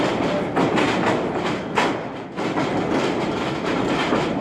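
Wrestling ring thudding and rattling as the wrestlers move and fall on the canvas-covered boards, with a sharp slam about two seconds in.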